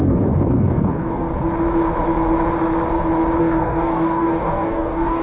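Wind rushing over the camera microphone and fat tyres rolling on pavement while riding a RadRover e-bike, under a steady high whine from its geared rear hub motor.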